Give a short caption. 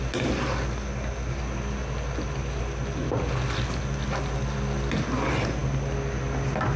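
Wooden spatula stirring sticky glazed fried sweet potato slices in a nonstick wok, knocking against the pan in several sharp taps over a low steady hum.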